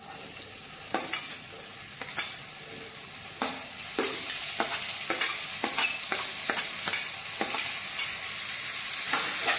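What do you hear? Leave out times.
Oil sizzling in a steel frying pan as curry leaves, green chillies and chopped onions fry, with a steel spoon scraping and clicking against the pan while stirring.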